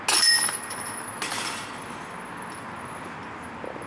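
A putted disc strikes the chains of a metal disc golf basket about a quarter second in: a sharp jingling clatter of chains with a high ringing. A second, softer clatter follows about a second later, and the chains ring on faintly as they settle. The putt is made.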